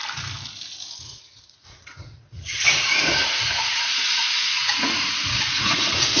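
Water poured out of a stainless steel flask splashes into a steel kitchen sink; then, about two and a half seconds in, the kitchen tap runs steadily into the flask, with sloshing as the flask is swirled and rinsed out.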